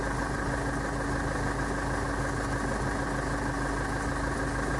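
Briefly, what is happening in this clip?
2010 Ford Ranger running with its new driveshaft, centre bearing and universal joints turning underneath, a steady mechanical running sound with no growl: the driveshaft noise is cured.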